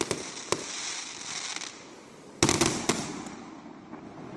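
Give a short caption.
Aerial firework shells bursting in quick succession: many sharp bangs over a steady hiss.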